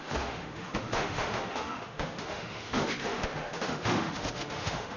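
Rifle shots, a string of several sharp reports at uneven intervals, about one every half second to second.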